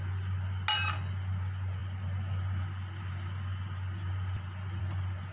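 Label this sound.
steel bowl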